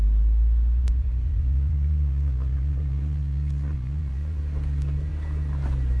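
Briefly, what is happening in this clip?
Off-road Jeep engine running with a steady low rumble.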